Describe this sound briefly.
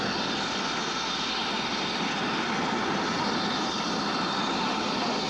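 BR Standard Class 4 2-6-4 tank steam locomotive 80079 and its coaches running through the station: a steady rush of train noise whose higher tones fall in pitch as the engine draws level.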